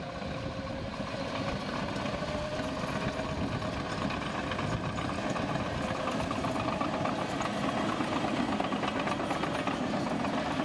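John Deere crawler dozer's diesel engine running steadily under load, with track clatter, as the machine pushes a pile of dirt with its blade.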